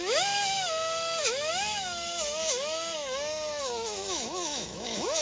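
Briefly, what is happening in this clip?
Die grinder with a Scotch-Brite abrasive wheel working the edges of a carbon-fibre chassis plate: a whine that keeps rising and falling in pitch as the wheel bears on the edge.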